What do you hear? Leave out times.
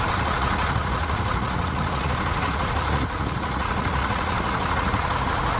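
International DT466 7.6 L inline-six turbo diesel starting: a few clicks.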